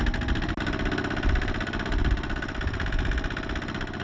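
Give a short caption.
Kubota RT140 walking tractor's single-cylinder diesel engine running steadily with a rapid, even beat, working with its drive wheel bogged in mud.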